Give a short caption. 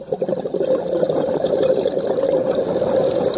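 Scuba diver breathing through a regulator, heard underwater.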